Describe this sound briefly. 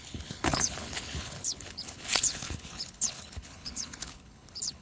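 Crested lark nestlings begging in the nest: thin, high cheeps, each a short falling note, repeated again and again. A few low bumps and clicks from handling come in between.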